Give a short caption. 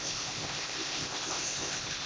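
Motorcycle riding at speed, its engine running under heavy wind rush on the microphone.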